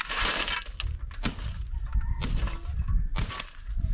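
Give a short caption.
A shovel scraping and knocking on stony ground.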